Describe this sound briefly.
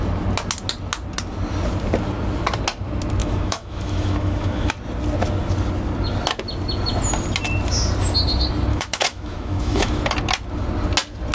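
Plastic CD case crunching and cracking under a Red Wing work boot as it is stomped and ground into pieces: a long run of irregular sharp snaps, some single and some in quick clusters.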